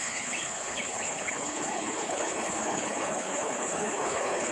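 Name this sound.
insects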